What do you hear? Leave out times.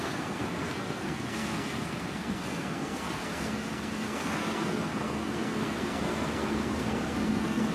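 Surf and wind noise with the low steady drone of sportfishing yachts' engines running at speed through chop.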